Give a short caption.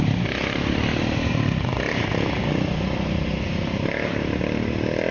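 Street traffic: a low engine drone.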